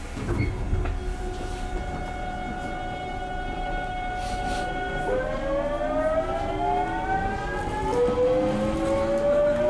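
Toshiba GTO VVVF inverter and traction motors of a Hankyu 8000 series train pulling away: a steady whine that switches abruptly about five and a half seconds in to several tones rising in pitch together as the train gathers speed.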